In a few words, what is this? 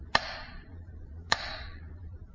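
metronome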